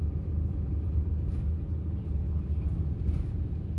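Steady low rumble of a bus travelling at speed, heard from inside the passenger cabin.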